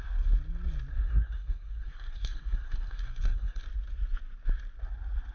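Dog sled running over snow and ice: a steady heavy rumble with scraping hiss from the sled's runners, picked up by a microphone mounted on the sled. Two short rising-and-falling pitched sounds come about a half and two and a half seconds in, and there is a sharp click near the end.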